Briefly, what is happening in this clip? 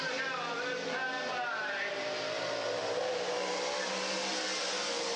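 Dirt-track stock car engines racing, their pitch falling as the drivers lift for a turn and climbing again as they get back on the throttle.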